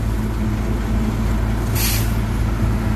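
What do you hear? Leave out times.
Steady low engine drone aboard a river car ferry under way.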